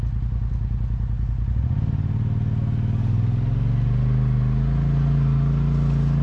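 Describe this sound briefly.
Polaris Pro XP side-by-side's engine running low and steady.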